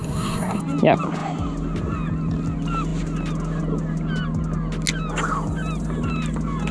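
Many birds calling from a flock, a continual scatter of short, faint, overlapping calls, over a steady low hum, with a single sharp click about four and a half seconds in.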